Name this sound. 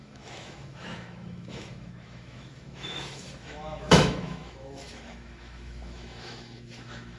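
door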